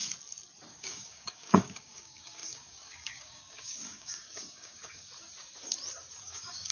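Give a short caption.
Chewing on a crisp fried spring roll.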